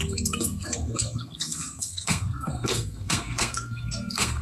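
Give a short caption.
Spoons and forks clinking and scraping on plates while eating, a string of irregular light clicks.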